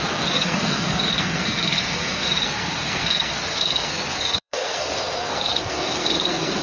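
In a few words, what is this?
insect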